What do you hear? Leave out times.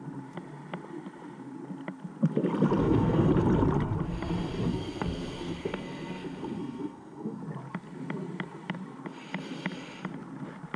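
Scuba regulator breathing heard underwater.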